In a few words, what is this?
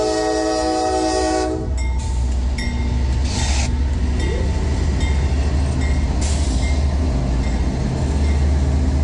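locomotive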